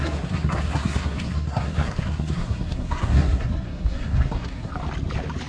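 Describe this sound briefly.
Wind buffeting the microphone over a steady low rumble, with footsteps squelching and splashing through wet rice-paddy mud.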